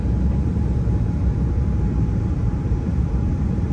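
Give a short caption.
Steady airliner cabin noise: a loud, even low rumble of the jet engines and airflow on the fuselage.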